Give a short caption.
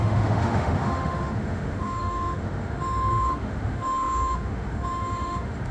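Truck engine running.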